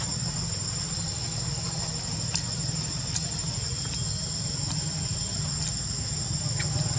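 Steady high-pitched insect chirring, crickets or cicadas, over a steady low rumble, with a few faint clicks.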